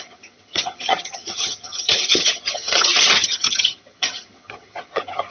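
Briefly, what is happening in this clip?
Clear plastic shrink wrap crinkling and tearing as it is stripped off a cardboard hockey-card blaster box.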